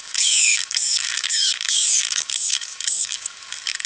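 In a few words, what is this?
cordless drill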